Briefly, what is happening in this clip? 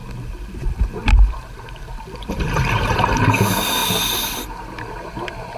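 A scuba diver breathing through a regulator underwater.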